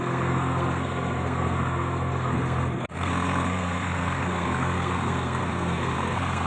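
Tractor diesel engine running steadily, heard close up from the driver's seat. The sound cuts out for an instant a little over two and a half seconds in, then resumes.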